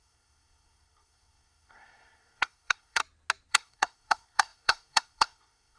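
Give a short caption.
A brief rustle.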